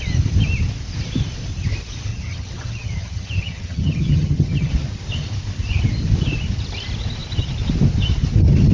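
Small birds chirping over and over in short calls, over gusty wind rumbling on the microphone that swells strongest near the end.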